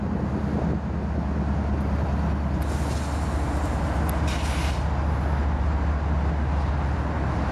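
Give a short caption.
Union Pacific diesel-electric freight locomotives running with a steady low engine drone as the train rolls into the yard, with a few brief high hisses.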